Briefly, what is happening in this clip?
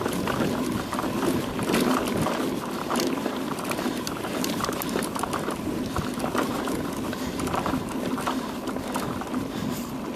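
Mountain bike ridden over rough ground: steady tyre and riding noise with continual rattling and ticking, and a constant low hum underneath.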